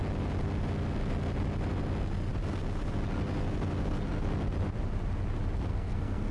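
Loud, steady, distorted rumble and hiss with a low hum underneath, from the phone's faulty audio, which buries any sound from the bees.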